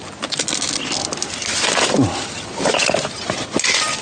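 Small hand pick chopping into dry, stony soil: irregular strikes and scrapes of the metal blade against dirt and stones, with loose earth pattering down.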